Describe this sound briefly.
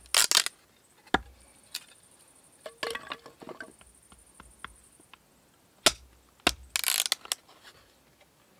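Small hand-forged hatchet.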